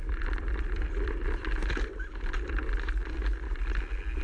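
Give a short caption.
Mountain bike riding down a rough gravel trail: tyre rumble and rattling knocks from the bike over stones, with wind buffeting the camera microphone.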